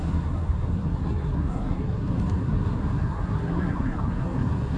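Steady wind rush and road noise from riding a Honda Click 125i scooter, its engine running underneath. About three and a half seconds in, a siren sounds faintly for about a second, its pitch rising and falling quickly several times.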